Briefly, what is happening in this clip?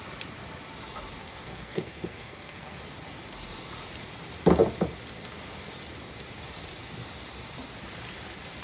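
Floured herring roes frying gently in oil in a pan: a faint, steady sizzle with small crackles, the oil only moderately hot.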